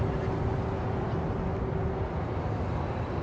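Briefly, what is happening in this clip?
Ferry's engines running with a steady low rumble as it manoeuvres in harbour.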